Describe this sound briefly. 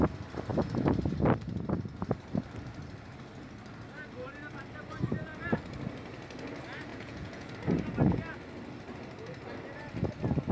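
Voices talking on and off over a steady low rumble from a wooden fishing boat's engine as the boat moves off through the water.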